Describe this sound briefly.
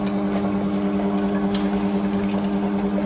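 Motors and water pump of a running desktop filament extrusion line.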